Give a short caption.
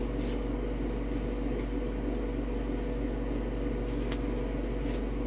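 A steady low background hum, with a few faint clicks and ticks of plastic stencil sheets being handled.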